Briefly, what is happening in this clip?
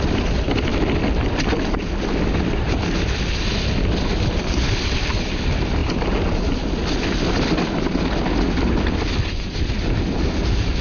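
Wind buffeting the microphone of a camera on a moving mountain bike: a loud, steady, deep rush, with the ride noise underneath.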